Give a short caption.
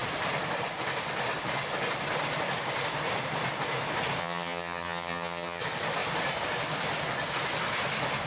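A JR Freight container train hauled by an EH500 electric locomotive passing close by, its wagons' wheels clattering steadily and rapidly over the rail joints.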